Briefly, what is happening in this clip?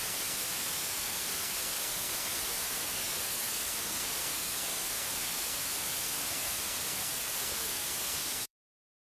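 White noise calibration test signal.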